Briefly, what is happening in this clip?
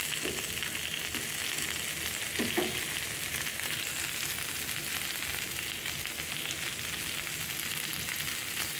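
Beef and bell-pepper kebabs sizzling steadily on a hot ridged grill pan, a continuous frying hiss with fine pops.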